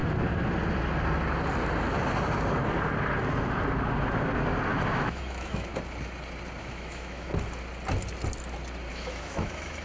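Strong wind buffeting the microphone, a dense rushing noise that drops off abruptly about four and a half seconds in. The quieter stretch after it holds three sharp knocks.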